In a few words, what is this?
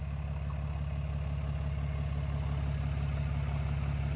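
snow groomer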